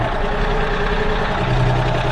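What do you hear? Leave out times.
Sailboat's inboard marine diesel engine running at a fast idle just after starting, heard close up from its open engine compartment.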